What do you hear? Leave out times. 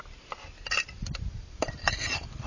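Hands placing and shifting pieces of broken clay tile and soil around a drain pipe joint.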